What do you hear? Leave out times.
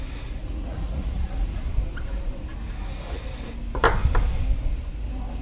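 Sharpie marker writing on the back of a steel coffee-grinder burr: faint rubbing strokes of the felt tip.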